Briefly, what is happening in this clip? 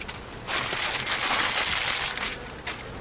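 Bee-chewed newspaper being scraped and crumpled off the top of a wooden beehive box by gloved hands.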